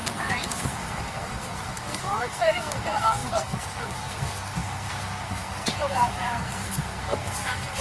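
Hoofbeats of a paint gelding under saddle moving over grass, soft irregular thuds, with faint voices behind.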